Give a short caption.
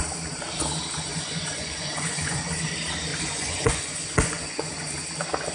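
A small digging blade knocking and scraping in earth while a ground-wasp nest is dug out.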